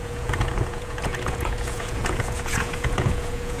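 Light, irregular plastic clicks and knocks as an infant car seat is handled and fitted onto a stroller's mounting points.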